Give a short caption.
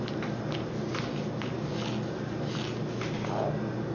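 Cat licking the inside of his clear plastic cone while his head is scratched.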